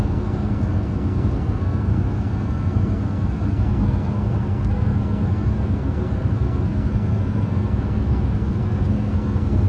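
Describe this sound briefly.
New Holland CR9060 combine running steadily, heard from inside the cab: a constant engine and machinery drone with a low hum while its grain tank is being unloaded.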